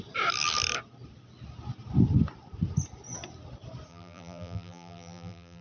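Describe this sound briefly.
Handling noise while freshly caught tilapia are unhooked.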